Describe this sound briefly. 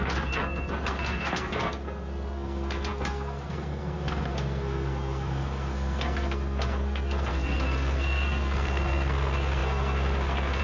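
Kubota KX080-3 excavator's diesel engine running steadily under hydraulic load while the boom and arm move and the machine tracks. Its travel alarm beeps in three stretches.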